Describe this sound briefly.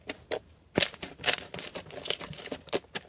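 Hands squishing and kneading slime, giving a dense run of crackling clicks and pops as air pockets burst.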